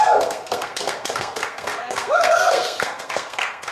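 A small group clapping with separate, irregular claps, while voices call out over it at the start and again about halfway through.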